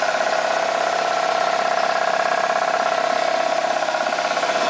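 Ingersoll Rand 60-gallon vertical air compressor running steadily: its 230-volt single-phase electric motor driving the piston pump with a steady drone and a fast, even pulsing.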